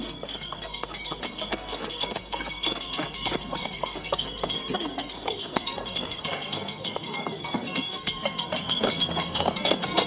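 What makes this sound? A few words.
school bell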